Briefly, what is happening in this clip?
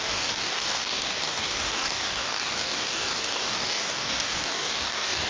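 Steady rain falling on forest leaves: an even hiss of rainfall with many individual drops ticking sharply on the wet foliage.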